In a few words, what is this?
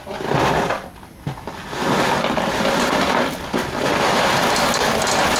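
pouring sugar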